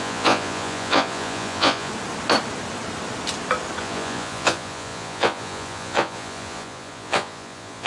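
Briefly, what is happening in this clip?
Pieces of split firewood tossed one after another onto a woodpile, each landing with a sharp wooden clack.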